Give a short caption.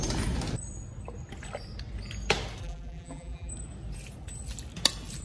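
A utensil clinking and scraping against a glass mixing bowl as shredded chicken is tossed in sauce, with wet squelching of the coated meat.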